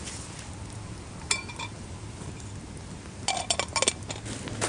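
Metal clinking: a short ringing clink about one and a half seconds in, then a quick cluster of rattling clicks about three and a half seconds in, over the faint crackle of a wood campfire.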